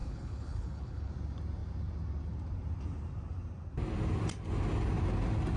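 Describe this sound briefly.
Steady low rumble of vehicle traffic.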